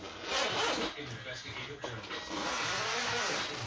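Zipper of a padded soft-shell guitar case being pulled open along its length, a continuous rasping with a few brief catches.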